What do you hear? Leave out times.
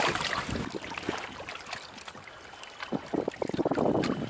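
Sea water sloshing and slapping against a sailing kayak's hull, with wind on the microphone and scattered small knocks and clicks.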